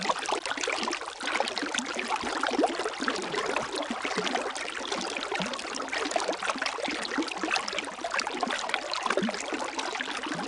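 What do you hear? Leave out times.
Gentle lake waves lapping: a steady wash of water dotted with many small, quick splashes and trickles.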